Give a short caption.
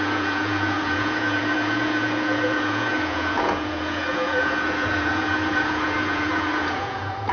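Heat gun blowing steadily, its fan motor giving a steady whirr, while hot air is played over a 3D-printed PETG box to melt off leftover printing strings.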